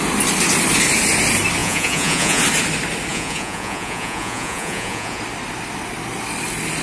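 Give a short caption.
Highway traffic driving past: motorcycle engines and heavy trucks going by over a continuous low rumble of engines and tyres.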